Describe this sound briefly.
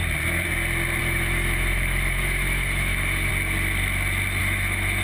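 Motorcycle engine accelerating hard through the gears.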